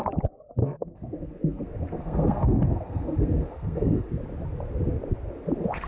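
Muffled rumbling and sloshing of water moving around a GoPro action camera held underwater. Near the end the camera breaks the surface with a splash.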